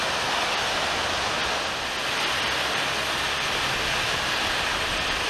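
Steady rushing noise of turbine engines running, with a faint low hum underneath.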